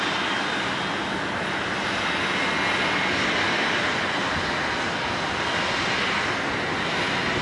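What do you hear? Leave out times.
Convair CV-340's twin Pratt & Whitney R-2800 radial piston engines running at taxi power, a steady propeller drone.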